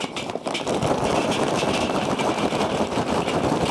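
Kingsford charcoal briquets poured from the bag into a Weber Smokey Mountain's metal charcoal ring: a steady clattering rattle of briquets tumbling onto each other and the grate.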